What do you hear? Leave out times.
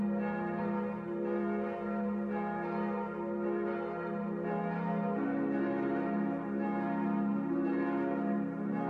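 Full peal of six bronze church bells cast by Schilling in 1958, tuned A♭–B♭–D♭–F–A♭–B♭, all ringing together in a continuous overlapping chime.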